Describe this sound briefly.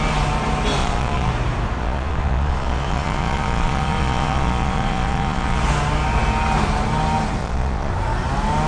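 A motor vehicle's engine running at a steady, even pitch in two long stretches.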